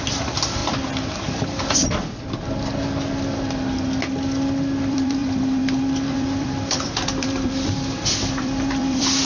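McNeilus rear-loader packer running through its cycle: a steady hydraulic whine under the truck's engine rumble, broken briefly about one and a half seconds in, with scattered metallic knocks and clicks from the moving packer panel and the trash in the hopper.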